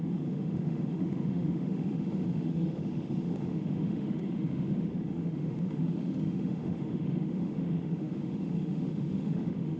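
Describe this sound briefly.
Airbus A320 jet engines and airflow heard inside the cabin during the climb after takeoff: a low, steady drone that does not change.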